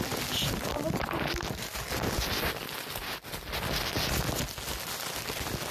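Irregular rustling and crackling as a phone is handled close over a bedsheet, fabric brushing against the microphone.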